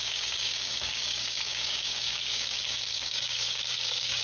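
Pork roast juices and cream of mushroom soup sizzling and spattering in an enamelled Dutch oven on a hot stovetop: a steady crackling hiss that grows slightly louder near the end, over a low steady hum.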